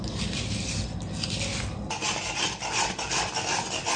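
Steel spatula stirring and scraping a thick ghee, jaggery and powder mixture around an iron kadai, settling into a regular scraping rhythm of about three strokes a second from about one and a half seconds in.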